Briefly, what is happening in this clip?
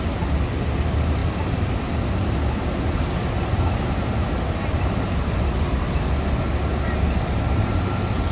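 City street traffic: a steady low rumble of buses and cars.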